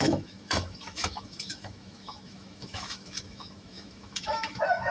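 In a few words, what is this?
rooster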